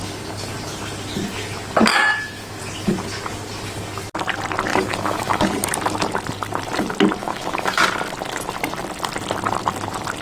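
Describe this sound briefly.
Squid, tofu and potato gulai in coconut milk simmering in a wok, with small scattered bubbling pops over a steady low hum.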